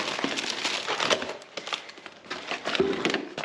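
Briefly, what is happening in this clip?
Rigid plastic food packs and trays crackling and clattering as they are handled and sorted by hand, with a dense run of sharp little clicks and rustles.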